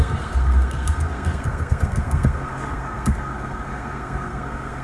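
Typing on a computer keyboard: a run of scattered key clicks over the first three seconds, then quieter. A low rumble sits under the first second and a half of typing.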